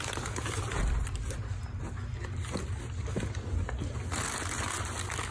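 Wrapping paper crinkling and rustling as a dog chews and paws at it, with louder crinkles about four to four and a half seconds in.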